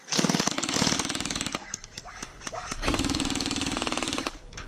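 Jin Ming M4A1 Gen 9 gel blaster firing on full auto from its electric gearbox: two bursts of rapid, evenly spaced shots, the first starting about a third of a second in and the second about three seconds in, each about a second and a half long.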